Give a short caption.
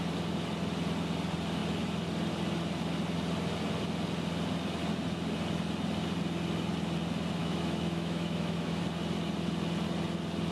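Single-engine light aircraft's piston engine and propeller running at a steady power, heard from inside the cockpit as an even, unbroken drone with a strong low hum.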